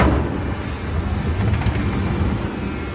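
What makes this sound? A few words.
slitting machine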